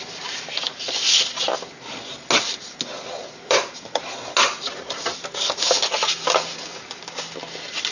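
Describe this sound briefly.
Paper envelope being folded and its creases burnished with a bone folder: soft rubbing and swishing of paper and folder, broken by several sharp clicks and taps.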